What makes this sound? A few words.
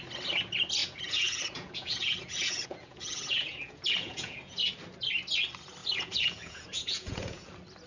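budgie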